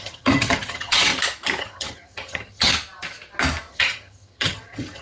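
A wooden spoon stirring mussels and shrimp in a frying pan: irregular clacks and knocks of spoon and mussel shells against each other and the pan, a couple a second.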